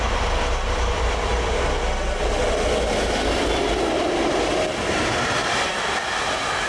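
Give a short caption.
Diesel locomotive hauling a passenger train.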